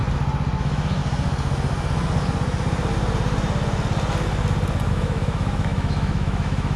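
Motorcycle engine running steadily at an even pace while being ridden.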